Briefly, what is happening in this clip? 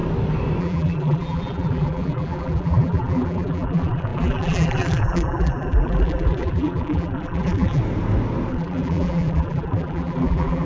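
Steady rumbling wind on the microphone and street traffic heard from a moving electric bike.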